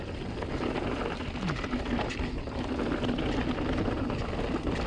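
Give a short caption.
Mountain bike descending a loose, rocky dirt trail: tyres rolling over gravel and rock while the bike rattles with many small clicks, over steady wind noise on the camera microphone.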